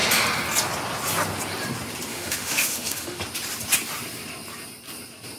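Muffled, noisy audio from a phone video recorded outdoors. It is a steady rough haze with faint, indistinct voices under it, and it grows steadily quieter toward the end.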